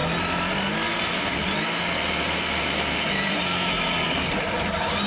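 Rally car engine heard from inside the stripped cabin at full effort, its pitch climbing and dropping several times as it revs through the gears, over a steady rush of noise.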